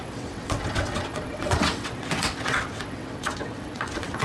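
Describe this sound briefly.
A few light clicks and knocks.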